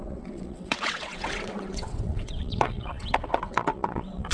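Water splashing and sloshing against a small fishing boat, with a string of sharp knocks and clatters that get denser and louder near the end.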